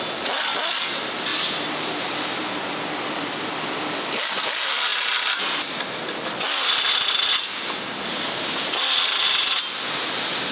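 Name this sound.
power driver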